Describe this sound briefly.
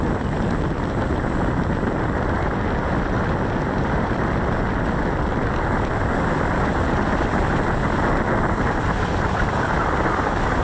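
Steady rush of wind and road noise from a moving car, heard from inside the car, with no change in pitch or loudness.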